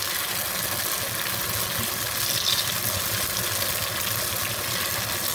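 Paniyaram batter sizzling and crackling in hot ghee in the cups of a paniyaram pan, with more ladlefuls of batter poured into the empty cups as it fries.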